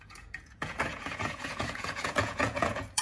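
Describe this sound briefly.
Stainless wire whisk beating a liquid mix of eggs, cooking cream and melted butter in a plastic mixing bowl: quick rattling strokes of the wires against the bowl.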